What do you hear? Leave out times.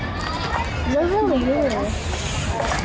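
Trials bike hopping on its back wheel and up onto a metal-topped bench, with a few light knocks and clicks from its tyres and brakes.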